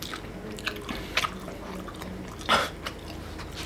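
Mouth sounds of a person chewing a juicy pan-fried dumpling: wet smacks and clicks at uneven intervals, the loudest about three-quarters of the way through.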